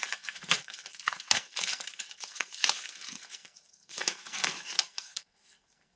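Protective wrapping crinkling and tearing as it is pulled off wooden wall brackets, in busy bursts for about five seconds, then one sharp knock near the end.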